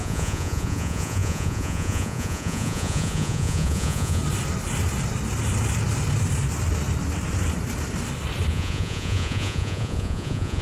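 A row of wooden matchsticks burning one after another in a chain, with a steady hiss, and a low wind rumble on the microphone underneath.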